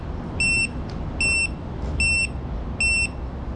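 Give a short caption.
A 5-inch FPV quadcopter's buzzer beeping after landing.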